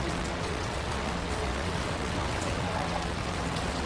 Soundscapes > Nature
Outside In Heavy Rain, Urban Traffic
Heavy rain, from outside. Pedestrians talking and cars driving past.